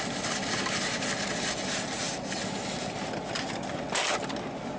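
Paper wrapper crinkling and crunching as a fried chicken sandwich is handled and eaten, with louder crackles about four seconds in and again near the end.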